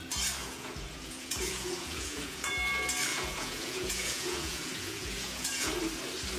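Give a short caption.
Potatoes and onions sizzling in hot oil in a steel kadai, stirred with a long metal spatula that knocks and scrapes against the pan several times.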